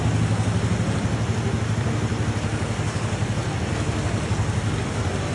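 Heavy rain pouring down, with a vehicle engine running under it in a low, fast pulse.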